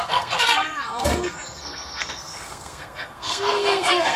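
Domestic geese honking from the pen, with a dull thump of the wooden pen door being shut about one and a half seconds in and more loud honking near the end.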